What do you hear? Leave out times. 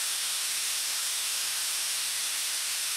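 Safety valve of No. 90, a 2-10-0 steam locomotive, lifting.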